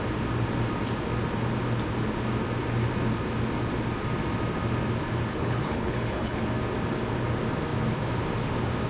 Light Rain and Thunder, New Haven, 2022-05-28 14.52.23
A light rain and some thunder recorded from the inside of my apartment, to a light open window on my Shure MV88. Unprocessed. Some cars passing by, rain receding.
field-recording, indoors, nature, storm, thunder, thunderstorm